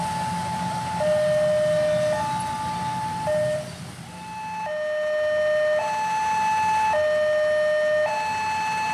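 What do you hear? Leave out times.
A KAI Commuter electric train passing a level crossing, a dense rush of wheel and rail noise.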